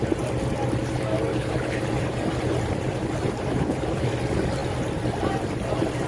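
Tour boat under way: its engine running with a steady low hum, over a constant rush of water along the hull.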